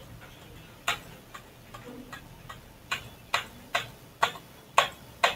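A run of short, sharp clicks: a few faint ones from about a second in, then a steady run of about two a second from about three seconds in.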